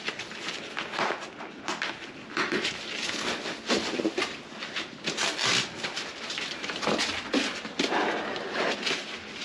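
Irregular rustling with scattered sharp clicks and knocks: someone moving about and handling tools by an open sink cabinet.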